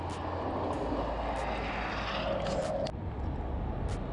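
Wind rushing over the microphone, with a low engine drone in the first second and a hiss that builds and then cuts off abruptly about three seconds in, plus a few faint clicks.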